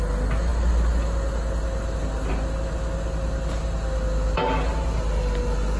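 Liebherr road-rail excavator's diesel engine running steadily with a constant tone over it, while the grapple works the logs: a few light knocks, then one sharp knock about four seconds in.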